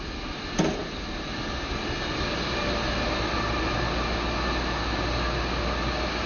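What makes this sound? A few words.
machinery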